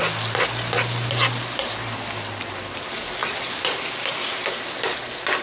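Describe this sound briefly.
Chopped tomatoes sizzling in a nonstick skillet while a spoon stirs them, with irregular clicks and scrapes of the spoon against the pan over a steady frying hiss.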